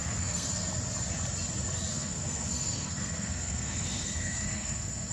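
Steady outdoor background noise: a low rumble under a continuous high-pitched whine, with a few faint brief chirps.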